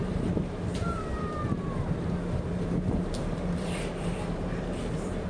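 Whale-watch boat's engine running with a steady low drone, with wind buffeting the microphone.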